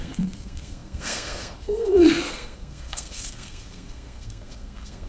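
A short murmur from a person, falling in pitch, a little after one and a half seconds in, with a few soft breathy hisses before and after it.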